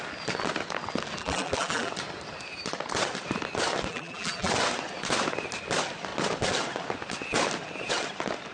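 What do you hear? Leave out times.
Consumer fireworks going off in rapid succession: a dense, unbroken run of bangs and crackling as comets rise and shells burst overhead.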